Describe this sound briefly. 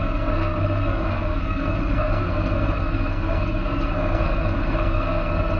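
Tractor engine running steadily at working speed, a low, even exhaust rumble, while it pulls a hay implement across the field.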